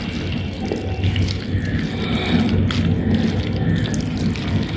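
A spoon stirring boiled macaroni and chopped fruit into a cream-and-mayonnaise dressing in a plastic bowl: a faint, steady mixing sound with no single loud stroke.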